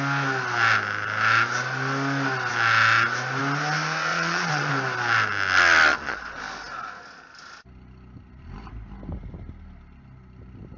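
Ford Focus rally car's engine heard from inside the cabin, revving up and dropping back about three times as the car accelerates and changes gear. About seven seconds in, the sound cuts suddenly to a much quieter low rumble with a few knocks.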